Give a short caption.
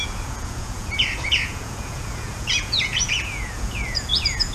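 A single songbird singing from inside dense bamboo.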